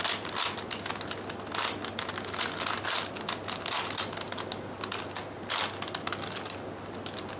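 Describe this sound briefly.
Plastic layers of a 5x5x5 V-Cube puzzle clicking and clacking as they are turned by hand, in irregular clusters of quick clicks with short pauses between.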